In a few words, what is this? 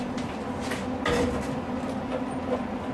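cordless drill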